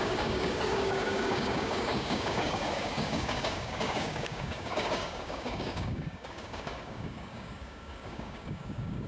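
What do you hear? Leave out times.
Nankai Main Line electric train passing close by.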